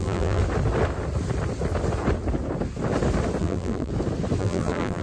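Wind buffeting the microphone over the rush and splash of water thrown up by the hull of a Windrider 17 trimaran under sail.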